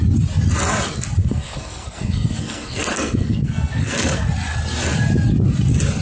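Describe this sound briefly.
Hand-boring a hole through a bamboo tube.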